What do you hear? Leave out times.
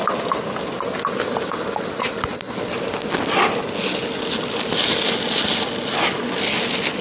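Water in an aquarium tank.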